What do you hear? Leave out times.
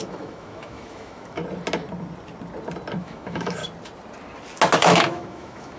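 Metal clicks and clatter of pliers and a brake master cylinder being handled in a bench vise.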